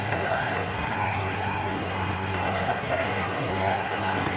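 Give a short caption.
A long-distance passenger train's coaches rolling past at speed, with a steady, even noise of wheels on the rails and a low hum underneath.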